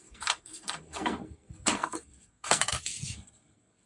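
Hands handling parts and cables inside an opened LCD TV: an irregular run of crackling, rustling noises with sharper clicks, the loudest a little under three seconds in.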